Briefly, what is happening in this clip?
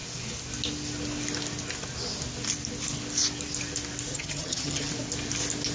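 Three-week-old golden retriever puppies mouthing and suckling: many small wet smacking and clicking sounds.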